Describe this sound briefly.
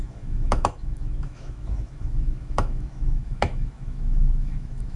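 Computer mouse clicking.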